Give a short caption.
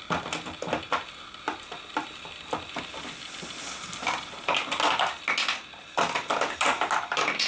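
Nina Ottosson plastic dog treat puzzle clattering and clicking as a dog noses and paws at it, knocking the bone-shaped plastic pegs and pieces about to get at the treats. The clicks and knocks come in busy bursts with quieter pauses between.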